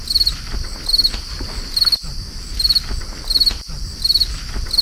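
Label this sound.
footsteps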